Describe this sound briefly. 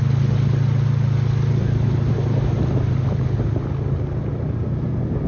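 Side-by-side off-road vehicle engine running steadily.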